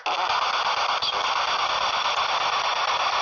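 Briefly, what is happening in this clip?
P-SB7 spirit box sweeping through radio stations: loud, steady static with snatches of radio voices, played through an external speaker. It is broken by a few brief dropouts.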